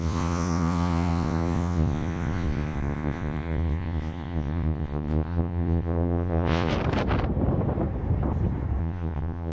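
Semi-truck diesel engine running steadily, with a low heavy rumble throughout. A short burst of hissing comes about six and a half seconds in.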